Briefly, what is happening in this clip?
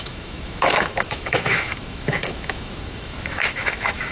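Light metal clicks and scrapes in a few short runs from a socket ratchet and a nut being unscrewed from a trolling motor's propeller shaft and handled.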